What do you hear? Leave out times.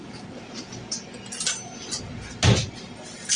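Kitchen tap water running in three short spells, each starting and stopping abruptly, with two sharp knocks in between.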